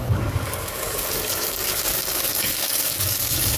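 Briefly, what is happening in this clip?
Hot oil sizzling in a non-stick frying pan as sfenj dough fries.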